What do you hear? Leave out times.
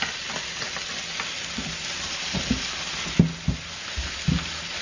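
Spinach, shallot and tomato mixture sizzling steadily in a nonstick frying pan.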